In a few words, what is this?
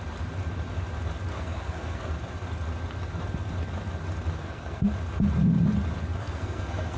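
dragster engine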